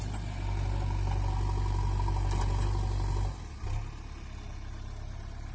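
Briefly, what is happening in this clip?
JCB 3DX backhoe loader's diesel engine running steadily while the backhoe arm works.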